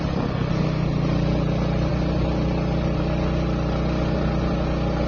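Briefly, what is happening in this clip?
Motorcycle engine running steadily as it climbs a slope.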